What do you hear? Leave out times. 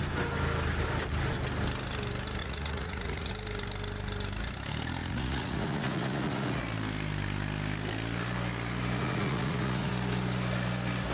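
Old tractor's diesel engine running while the tractor is driven.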